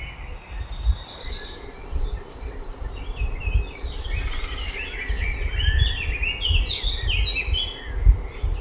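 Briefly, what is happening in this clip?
Woodland birds singing at dusk: a busy run of chirping notes.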